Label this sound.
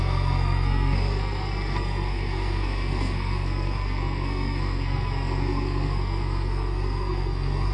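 engine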